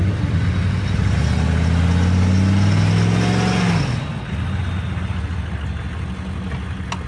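Pickup truck engine revving hard under load, pulling a stuck vehicle out of mud on a tow strap, then dropping off about four seconds in to a quieter, lower engine drone.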